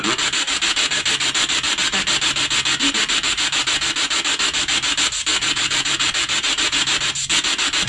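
Steady hiss of static, chopped into rapid regular pulses about eight times a second. Near the end a short, wavering voice-like sound rises and falls within the hiss.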